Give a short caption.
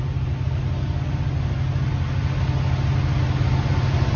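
Norfolk Southern diesel freight locomotives approaching and passing, their low engine drone building steadily louder.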